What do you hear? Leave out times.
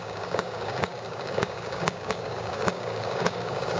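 Small horizontal model gasoline engine running steadily.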